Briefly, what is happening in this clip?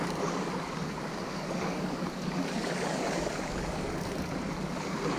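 Steady noise of sea wind and surf at the shoreline, with a steady low hum underneath.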